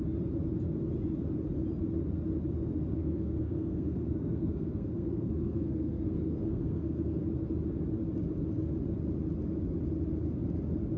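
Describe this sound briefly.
Steady engine and airflow drone heard inside the cabin of a Boeing 737-800 in flight, from its CFM56-7B turbofans, with a constant low hum underneath.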